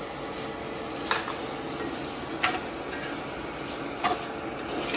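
Thinly sliced beef frying and sizzling in a cast-iron pan with a little stock, stirred with a slotted spatula that knocks against the pan four times.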